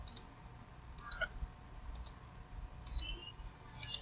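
A computer mouse button clicked four times, about once a second. Each click is faint and has a quick double tick of press and release.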